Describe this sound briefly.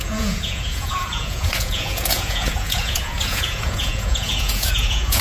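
Cauliflower plants being cut by hand with a knife: leaves rustling and a few sharp snaps as thick stems and leaves are cut and broken.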